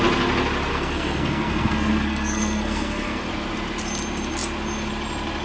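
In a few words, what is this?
vehicle engine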